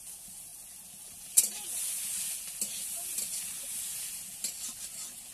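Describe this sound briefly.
Metal spatula scraping and clicking against an iron kadai as onions fry in a little oil.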